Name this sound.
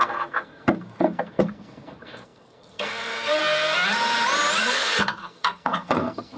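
drill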